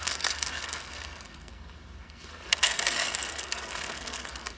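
Dry cat kibble poured from a plastic bag into stainless steel bowls, many small pieces rattling against the metal, with the bag crinkling. It comes in two pours, the second starting about three seconds in.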